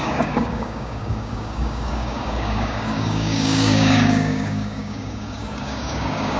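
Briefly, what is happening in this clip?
Cars passing one after another on a city boulevard, each swelling and fading.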